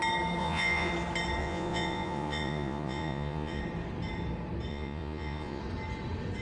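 Bell ringing with even strokes about every half second over the steady low running of a diesel train; the strokes grow fainter toward the end.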